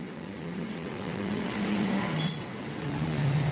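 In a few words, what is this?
vehicle engine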